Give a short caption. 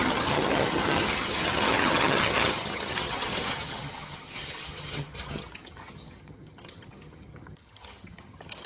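Plastic wrapping from an unpacked mattress being gathered up by hand, crinkling and rustling.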